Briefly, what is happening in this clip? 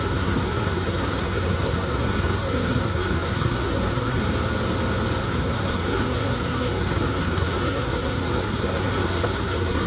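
A machine running steadily, shaking a plastic tub of sand: an even, unbroken motor hum with a low drone and a faint rattle of vibration.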